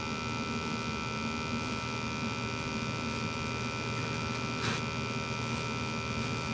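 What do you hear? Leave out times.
Steady electric motor hum with a high, even whine from running HVAC equipment.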